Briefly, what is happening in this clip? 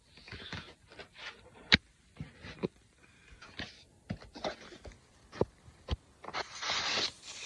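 A model train's cardboard box and polystyrene packaging being opened by hand.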